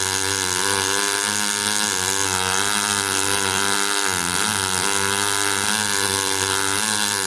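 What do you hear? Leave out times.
MIG welding arc from a Decapower UltraMIG-230 Expert double-pulse welder, burning steadily as a bead is laid. It makes a constant buzz with a slightly wavering pitch and a hiss above it.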